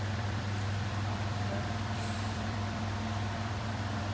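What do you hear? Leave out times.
Steady low electric hum of standing electric fans running in the room, constant throughout with no change in pitch.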